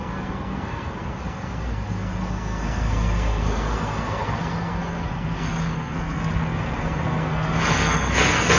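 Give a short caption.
Road traffic.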